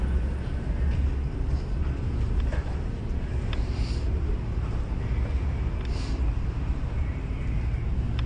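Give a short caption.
Steady low rumble of airport walkway ambience, heard while walking, with a few scattered knocks and clicks.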